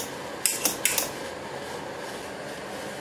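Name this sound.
cooking pot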